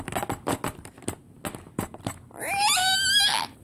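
A quick, irregular run of plastic clicks and knocks for about two seconds as the toys and game pieces are handled, then a drawn-out high vocal cry that rises in pitch and then holds for about a second near the end.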